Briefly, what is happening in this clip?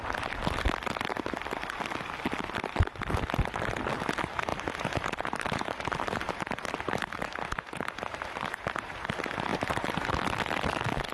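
Steady rain falling on the sea surface and on the boat, with a couple of brief low knocks along the way.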